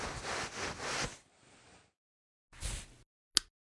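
Towel rubbing over wet hair in a run of quick strokes, stopping about one and a half seconds in. Near the end comes a short rustle, then a single sharp click.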